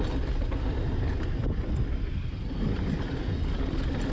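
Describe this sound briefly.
Mountain bike rolling fast down a dirt and gravel flow trail: continuous tyre noise on the loose surface and rattling of the bike over bumps.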